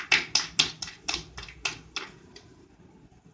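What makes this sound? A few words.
tapping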